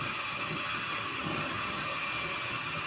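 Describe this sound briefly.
CNC router spindle whining at high speed while its tapered carving bit mills a relief into a wood board, with a steady cutting hiss.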